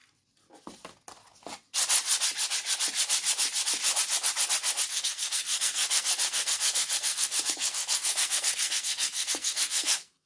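Sheet of 150-grit silicon carbide sandpaper rubbed by hand over a small stretched canvas in fast back-and-forth strokes, several a second, starting about one and a half seconds in and stopping abruptly near the end: smoothing the canvas surface before it is primed. A few light handling rustles come before it.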